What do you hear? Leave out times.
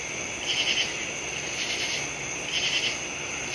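Night insect chorus.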